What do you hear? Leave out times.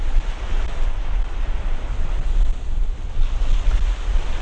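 Small waves breaking and washing up a sandy lake shore.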